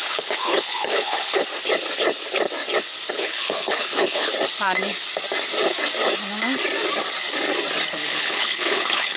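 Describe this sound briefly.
Spice paste sizzling as it fries in oil in an aluminium pot, with a metal spatula scraping and stirring it against the pot in quick repeated strokes.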